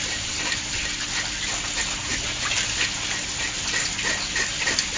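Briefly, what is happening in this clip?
Water running steadily from a hose onto a butchered pig carcass as it is washed. Faint short chirps repeat over it.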